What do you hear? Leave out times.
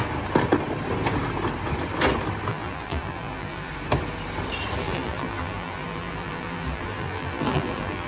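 Rear-loading garbage truck's engine running steadily, with scattered knocks and bangs as trash bins are tipped and bags are thrown into the rear hopper.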